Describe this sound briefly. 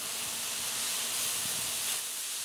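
Cauliflower rice, diced chicken, peas and carrots sizzling steadily on a hot homemade flat-top griddle.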